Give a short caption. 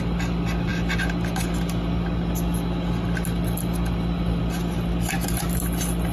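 Scattered light clicks and scrapes of a plastic lamp grille cover and nylon cable ties being handled and threaded together, over a steady low hum.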